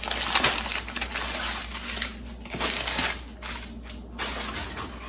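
Crumpled paper packing rustling and crinkling in irregular bursts as it is pulled out of a cardboard box.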